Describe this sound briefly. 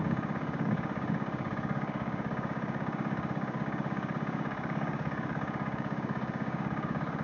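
Steady mechanical drone, like an engine or motor running, holding the same pitch throughout.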